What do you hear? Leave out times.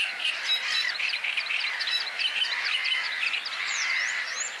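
Dense chorus of wetland birds: many short rising and falling chirps, clicks and rattling calls.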